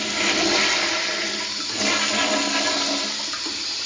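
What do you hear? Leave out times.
Early-1960s Crane Saneto toilet flushed by its flushometer valve.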